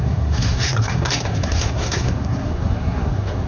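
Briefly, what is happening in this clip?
A Kelpie puppy worrying and dragging a toy on paving tiles: scattered scuffs, clicks and scrapes of claws and toy on the hard floor, over a steady low hum.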